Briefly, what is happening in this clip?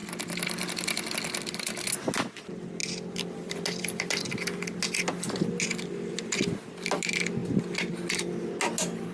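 Scattered metallic clicks and clinks as the ignition coil packs, their hold-down bolts and connectors, are handled and pulled out of the top of a Toyota Corolla engine.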